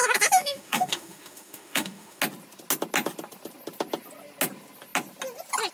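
Cleaver chopping raw chicken into small pieces on a wooden block: about eight sharp, irregular chops. A person's voice is heard briefly near the start.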